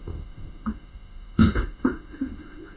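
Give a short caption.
The last kernels of popcorn popping inside a covered stainless steel pan.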